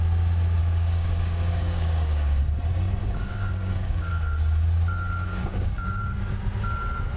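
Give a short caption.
John Deere wheel loader's diesel engine running under load, its pitch rising and falling as it works.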